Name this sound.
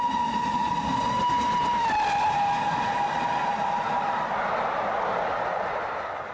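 train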